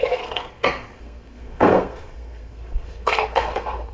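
Kitchenware clinking and knocking on the counter as a latte is poured from a stainless milk pitcher into another cup: a couple of separate knocks, then a quick run of sharp clinks near the end.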